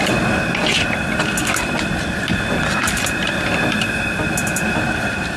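Wooden spatula stirring a thick seafood stew with mussels in a large aluminium pot: irregular clacks of shells and spatula against each other and the pot, over a steady low rumble.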